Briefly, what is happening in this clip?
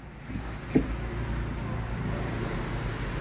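Light clicks and clatter of microwave oven parts being handled.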